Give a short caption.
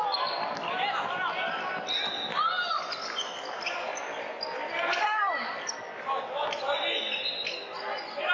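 Basketball game in a large indoor hall: a ball bouncing on the hardwood court again and again, with players' and spectators' voices calling out and echoing.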